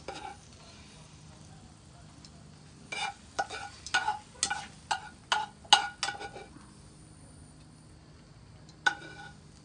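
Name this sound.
tongs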